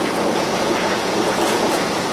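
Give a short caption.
Steady hiss of hot water in a canning pot as a glass jar is lifted out with jar tongs, with a few faint clinks of metal tongs on glass.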